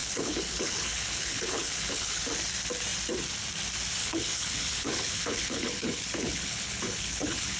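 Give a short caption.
Garlic shrimp sizzling in a frying pan while a metal slotted spatula stirs and turns them, clicking and scraping against the pan.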